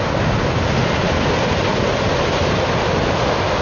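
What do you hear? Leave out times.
Sea surf washing onto a sandy beach: a steady rush of waves, with wind buffeting the microphone.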